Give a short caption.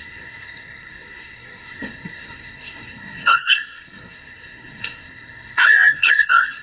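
Ten-week-old Samoyed puppies play-barking in short, high-pitched yips and barks.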